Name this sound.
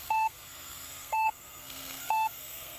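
transmitter beep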